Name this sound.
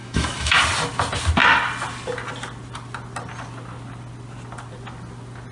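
table leg hardware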